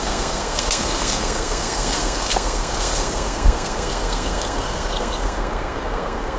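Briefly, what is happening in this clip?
Rustling of bamboo leaves and stems, with occasional sharp snaps and cracks, as people move on foot through a dense bamboo thicket over a steady background hiss.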